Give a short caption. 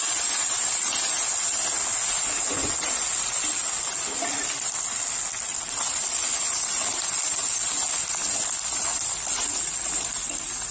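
Rice and browned vermicelli sizzling in hot oil in a stainless steel pot as they are toasted for pilaf, stirred with a metal spoon that scrapes and clinks against the pot.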